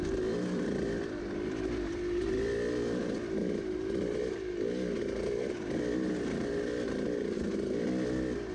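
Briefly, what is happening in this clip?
Dirt bike engine running under way on a trail, its pitch rising and falling continually as the throttle is worked.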